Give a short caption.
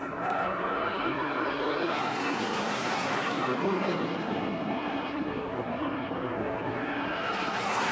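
Military jet fighters flying past low in formation.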